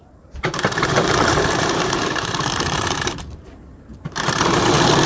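Domestic sewing machine stitching a seam through layered fabric: it runs for about three seconds, stops for about a second, then runs again.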